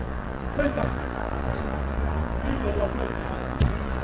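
Players' voices calling faintly across an outdoor soccer pitch over a steady low rumble, with one sharp knock near the end.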